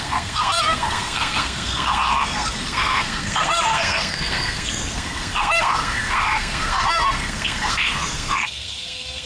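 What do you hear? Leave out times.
Bird calls in two stretches: first a flock's dense, rapid high-pitched chirping.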